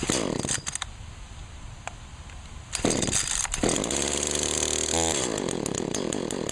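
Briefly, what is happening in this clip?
Cold start of an Echo CS-400 two-stroke chainsaw: four sharp pulls on the starter cord.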